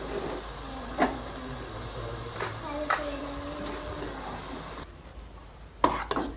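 Potato and aubergine curry sizzling and steaming in an aluminium pot on a gas burner, a steady hiss with a few light knocks of a spoon against the pot. The hiss cuts off about four and a half seconds in, and a ladle then knocks and scrapes in the pot as the curry is served onto a plate.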